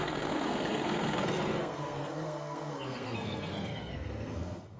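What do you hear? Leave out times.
Sound-designed drone effects: a steady motor hum with falling sweeps.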